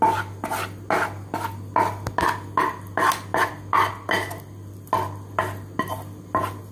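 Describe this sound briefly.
Wire whisk beating a batter of egg, milk and semolina in a plastic bowl.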